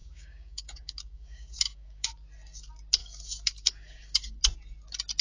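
Hand brayer rolled over a magazine page laid on a paint-covered gel printing plate, giving irregular sharp clicks and crackles of roller and paper, with one dull knock near the end.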